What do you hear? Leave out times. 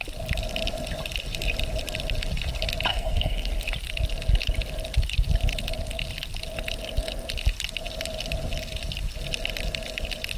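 Underwater ambience picked up by a submerged camera in shallow reef water.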